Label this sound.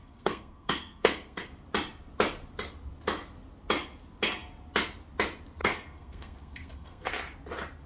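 snow scraping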